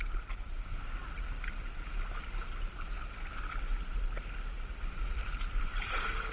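Packraft being paddled: water splashing and dripping off the paddle blades in small irregular splashes, with a steady low rumble underneath. A louder splash comes about six seconds in.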